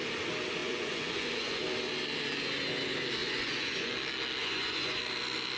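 Electric angle grinder with a flap sanding disc running steadily and sanding a coconut-wood plank.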